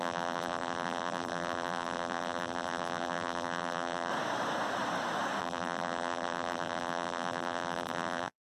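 Rain-swollen creek rushing over rapids, a steady even roar of white water that cuts off suddenly near the end.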